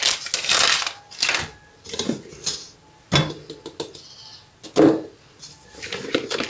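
Red plastic sieve being tapped to sift baking powder into a stainless steel bowl: a quick run of light taps and rattles, then scattered taps and one louder knock a little past four and a half seconds in. Near the end, a wire whisk starts stirring in the bowl with a soft scraping rustle.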